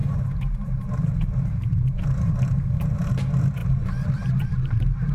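Steady low rumble of wind buffeting the microphone and water rushing past the hull of a racing sailboat under way, with scattered sharp clicks on deck.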